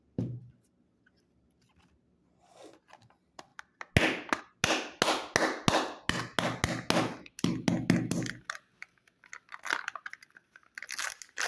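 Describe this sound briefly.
Foil wrapper being torn and peeled off a chocolate surprise egg by hand.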